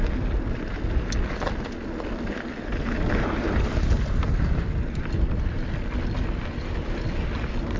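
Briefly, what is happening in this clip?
Mountain bike descending dirt singletrack at speed: wind buffeting the microphone with a heavy low rumble over the tyres rolling on the trail, and a few sharp clicks and rattles from the bike.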